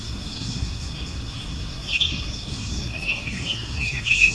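Forest ambience: several small birds chirping, short high notes that come more often from about two seconds in, over a faint steady low rumble.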